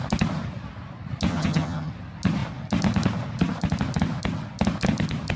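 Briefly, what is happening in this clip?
Aerial fireworks shells bursting in quick succession.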